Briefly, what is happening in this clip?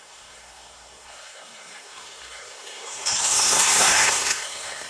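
O gauge model trains running on three-rail track.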